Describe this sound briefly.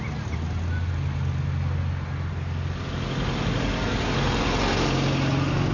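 Classic Triumph sports cars, TR6s with their straight-six engines among them, running at low revs as they roll slowly past one after another.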